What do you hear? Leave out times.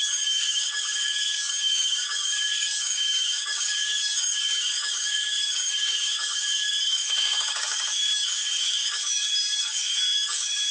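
CNC router spindle whining steadily at a high pitch as its bit cuts into an oak beam.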